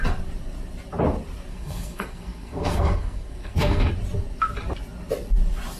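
Light knocks and clicks of a kitchen cabinet being opened and jars and containers being handled on its shelves, one short sound about every second.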